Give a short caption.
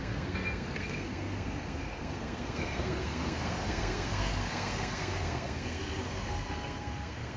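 Linkker LM312 electric bus standing at a stop.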